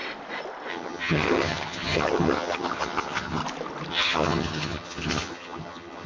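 Splashing and wading steps in shallow water among stones, over the steady rush of a river. There are two louder stretches of splashing, about a second in and again about three and a half seconds in.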